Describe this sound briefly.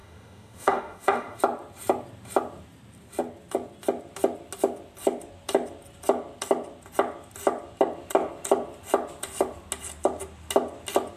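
Cleaver slicing garlic cloves on a wooden cutting board.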